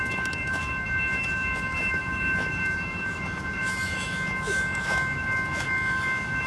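Railroad grade-crossing warning bell ringing continuously in a steady, even tone, over a low rumble. The crossing is active with no train present, a malfunction by the railfan's own reading.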